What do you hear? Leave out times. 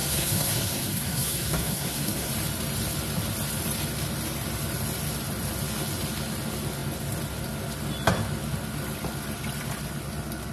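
Eggplant and carrot in coconut milk sizzling in a nonstick pan on a gas stove, stirred with a wooden spatula: a steady sizzling hiss that slowly dies down as the liquid heats, with light scrapes of the spatula.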